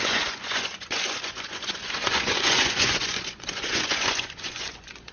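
Thin plastic bag crinkling and rustling in irregular crackles as hands dig through a cardboard box of packed goods, fading near the end.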